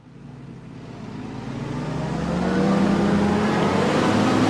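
Vintage military jeep's engine running under load. It fades in from silence and grows steadily louder over about three seconds, its pitch rising slightly.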